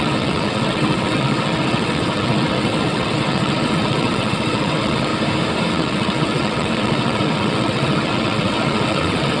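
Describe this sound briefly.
Diesel engine of a Lovol backhoe loader running steadily while it works its hydraulics to climb down off a dump truck.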